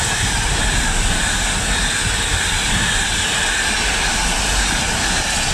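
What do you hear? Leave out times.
Container freight train passing at speed. The noise builds as the locomotive comes in.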